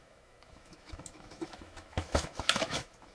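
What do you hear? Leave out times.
Packaging of a new computer mouse being unwrapped by hand.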